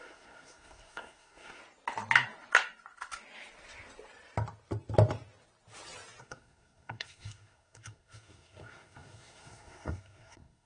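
Metal hand tools clinking and knocking against a bathtub and its drain fitting as they are picked up, used and set down: a string of separate clicks and knocks, the loudest a few about two to five seconds in.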